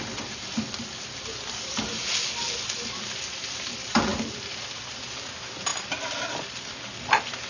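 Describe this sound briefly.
Slices of Spam sizzling in a frying pan: a steady frying hiss that swells louder now and then.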